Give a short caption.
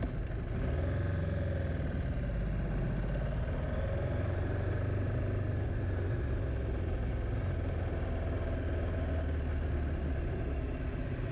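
V-twin sport motorcycle engine running at low speed.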